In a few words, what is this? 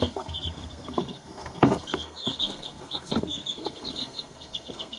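chicks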